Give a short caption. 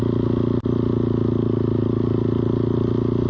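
ATV engine running at a steady, even speed.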